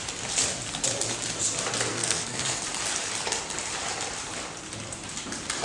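Newspaper rustling and crackling as a rolled sheaf is handled, giving a continuous crackle of small paper clicks.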